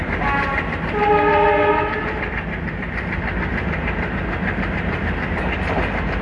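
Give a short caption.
WDM3A diesel locomotive chugging as it hauls ICF coaches, with wheels clacking over rail joints and the coaches rattling.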